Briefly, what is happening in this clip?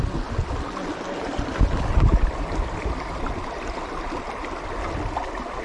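Shallow rocky creek flowing and rippling steadily.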